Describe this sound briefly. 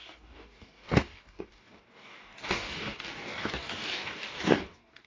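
Cardboard parcel boxes set down with several thuds onto a large cardboard box.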